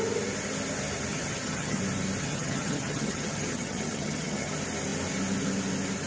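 Electric feed-crushing machine switched on, spinning up over about a second and then running with a loud, steady hum and whir. Its chamber is choked with feed, most likely filled up while feed was being put in, so it will not grind until it is opened and emptied.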